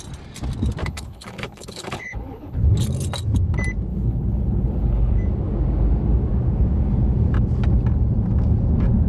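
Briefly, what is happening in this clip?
Keys jangling and a pickup truck's door handle and lock clicking as the door is opened, with two short beeps.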